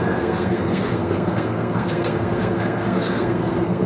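A knife sawing through the rim of a styrofoam cup of frozen water, cutting away the styrofoam: a quick, irregular series of faint scratchy strokes.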